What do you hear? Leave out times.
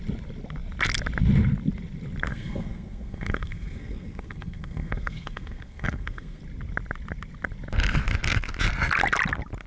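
River water heard from underwater.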